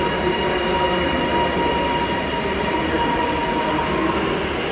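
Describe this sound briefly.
Electric High Capacity Metro Train pulling out of the platform.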